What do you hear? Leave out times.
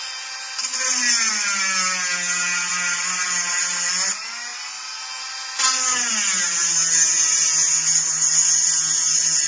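Dremel rotary tool grinding out the motor-mount screw holes to lengthen them.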